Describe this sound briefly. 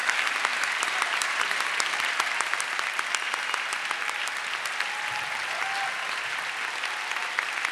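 Large audience applauding at length, a dense wash of clapping that slowly thins.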